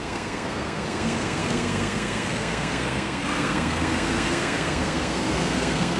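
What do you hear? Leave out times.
Road traffic on a city street, with motor vehicles passing close by and the noise growing steadily louder.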